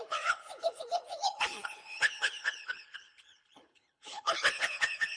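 High-pitched laughter in quick bursts. It breaks off briefly about three and a half seconds in, picks up again, and cuts off sharply near the end.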